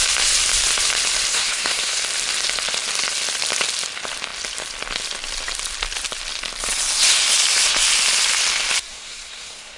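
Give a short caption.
Pieces of beluga fish sizzling and crackling in hot oil in a cast-iron pan.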